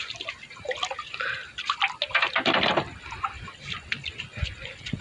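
Lake water splashing at a rocky shoreline, with a quick flurry of splashes about one and a half to two and a half seconds in.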